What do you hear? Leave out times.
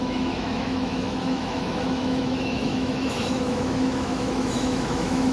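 WAP-7 electric locomotive hauling an express train as it pulls in alongside the platform.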